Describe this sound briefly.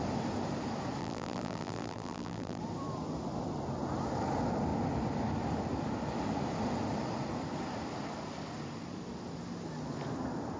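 Rough-sea surf breaking and rushing up a beach, a dense steady wash that swells louder and eases off with each breaking wave.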